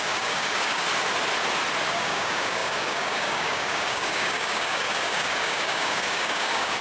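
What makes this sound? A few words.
ocean surf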